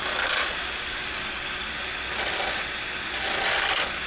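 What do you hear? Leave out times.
Ryobi cordless saw cutting a thin metal sheet: a loud, rattling power-tool buzz as the blade chatters through the metal, easing off briefly a few times as the sheet is turned.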